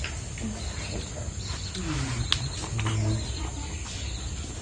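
Someone eating ripe mango slices: wet chewing and lip-smacking clicks, with a low voiced hum gliding down in pitch about two seconds in, over a steady high hiss.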